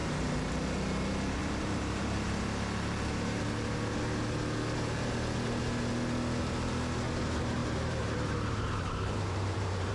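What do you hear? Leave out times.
Bandolero race car engine running steadily at racing speed, loud and unbroken, its pitch shifting slightly a couple of times.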